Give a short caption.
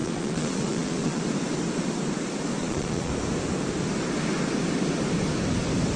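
Waves breaking and washing up a sandy beach: a steady surf noise that rises and falls gently. Wind rumbles on the microphone and drops out now and then.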